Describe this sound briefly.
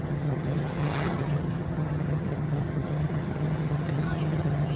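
Steady low road-and-engine drone inside a moving car's cabin.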